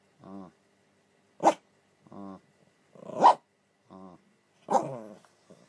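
Chihuahua barking sharply three times, spaced a couple of seconds apart, while pestering a sleeping person to wake up. Shorter, softer pitched vocal sounds come between the barks.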